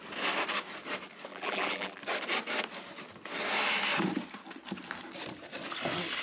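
Moulded pulp packaging tray scraping and rubbing against the inside of a cardboard box as it is worked out by hand, in a run of irregular rasping scrapes, loudest about four seconds in.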